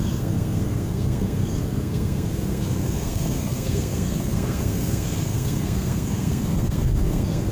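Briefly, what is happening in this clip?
Outdoor ambience: small birds chirping in short high calls, again and again, over a steady low rumble.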